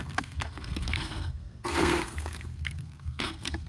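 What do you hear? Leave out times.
Tepezil pumice gravel poured into black plastic flowerpots.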